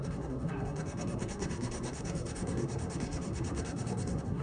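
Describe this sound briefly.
Coloured pencil scratching faintly on paper as it colours in a drawing, with a few brief light knocks.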